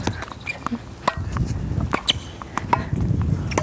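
Tennis balls being struck by rackets: a string of sharp pops at irregular spacing, the strongest roughly a second apart, as balls are fed and volleyed back.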